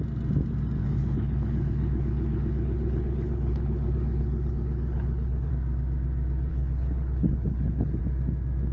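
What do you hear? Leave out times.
The truck's fuel-injected 6.0-litre LS V8 idling steadily.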